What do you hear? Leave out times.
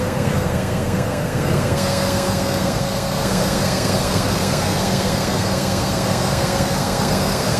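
A single-engine light aircraft's piston engine and propeller drone steadily, heard from inside the cabin during the approach to land. The engine note shifts a few times along the way.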